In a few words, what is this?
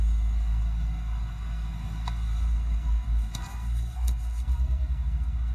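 vehicle engine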